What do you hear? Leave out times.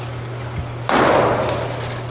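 Sledgehammer blows on a silo wall: about ten heavy strikes, in groups of two or three, each ringing out after the hit.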